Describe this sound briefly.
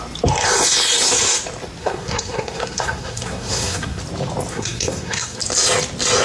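Close-miked eating sounds.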